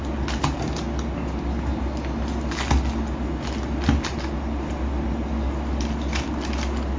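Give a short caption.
Chopsticks clicking and scraping against a plate and a cardboard chicken box as fried chicken pieces are picked apart.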